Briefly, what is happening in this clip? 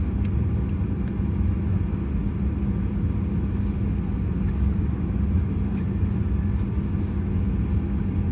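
Steady low rumble and hum inside the cabin of a Boeing 737-800 standing still at the gate, the sound of its air-conditioning and ventilation running, with a few faint clicks.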